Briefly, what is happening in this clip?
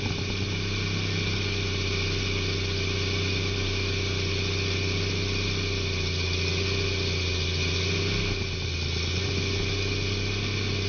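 Cat-powered tractor's diesel engine running steadily as it pulls a cultivator through the soil, heard from inside the cab.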